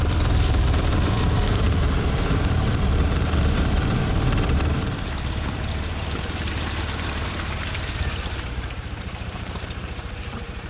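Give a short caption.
ATV engine running as the machine is ridden along a dirt trail.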